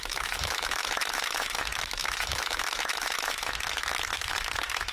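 A crowd applauding: loud, dense clapping that starts suddenly.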